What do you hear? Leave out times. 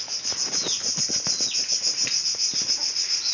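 Small birds chirping.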